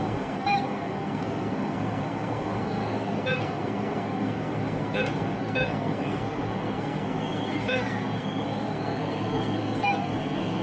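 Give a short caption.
NCR touchscreen ATM beeping as its on-screen options are pressed: about seven short beeps spaced unevenly, over a steady low hum.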